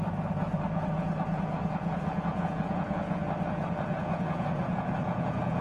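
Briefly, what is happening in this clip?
Volvo B9TL double-decker bus's six-cylinder diesel engine running loud and steady as the bus drives off, heard inside the passenger saloon.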